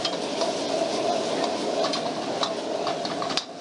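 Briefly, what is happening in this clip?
A powerful gas wok burner runs steadily while stir-fried vegetables sizzle in the wok.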